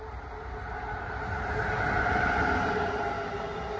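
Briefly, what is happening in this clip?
Amtrak Northeast Regional train behind an ACS-64 electric locomotive passing at speed.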